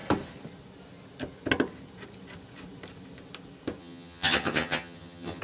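Plastic clicks and knocks from a laptop's case being handled: a few separate clicks, then a quick burst of several clicks about four seconds in.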